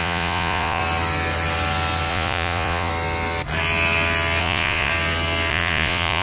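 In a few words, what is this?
skincare mister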